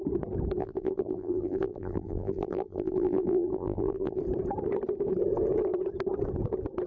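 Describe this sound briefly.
Sea sound heard through a camera held underwater: a muffled, steady hum with low rumble, and many scattered clicks and crackles.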